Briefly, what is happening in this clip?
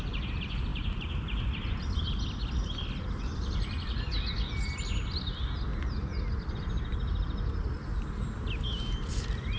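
Songbirds chirping and singing, short calls and trills one after another, over a steady low rumble.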